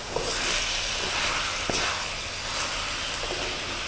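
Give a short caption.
Raw chicken pieces sizzling in hot oil with fried onions in a kadai, while a wooden spatula stirs and scrapes them around the pan. The chicken is being sautéed dry in oil, with no water added.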